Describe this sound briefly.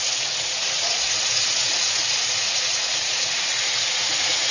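Raw peeled shrimp sizzling in hot oil, just added to the pan: a steady hiss that slowly eases.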